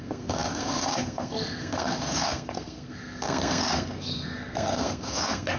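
A knife slicing through a red onion into rings on a plastic cutting board: about four separate cutting strokes, each lasting half a second to a second.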